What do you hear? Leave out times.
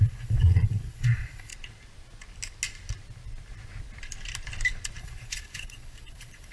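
Metal climbing hardware, carabiners and rope-access gear, clinking and rattling in the hands, with scattered sharp clicks.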